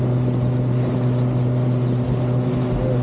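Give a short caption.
Fishing boat's engine running at steady revs while underway: a constant, even hum.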